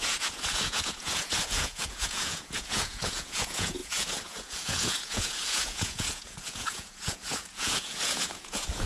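Rubber boots scuffing and shuffling through dry fallen leaves and dirt: a dense, uneven run of crackling rustles with no pauses.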